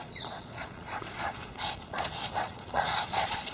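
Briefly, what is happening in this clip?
Boston terriers whining and yipping in short, irregular sounds during excited fetch play.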